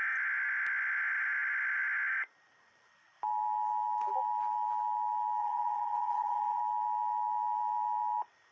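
NOAA Weather Radio Required Weekly Test heard through a weather radio's speaker. The last burst of the coded SAME header data, a harsh warbling screech, lasts about two and a half seconds. After a second's pause a steady alert tone holds for about five seconds and cuts off suddenly.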